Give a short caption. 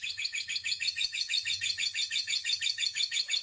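A lovebird ngekek: a long, unbroken, very fast high-pitched chattering trill, the long-running chatter that lovebird keepers prize.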